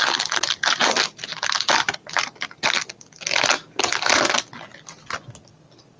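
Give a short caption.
A foil hockey-card pack wrapper being torn open and crinkled.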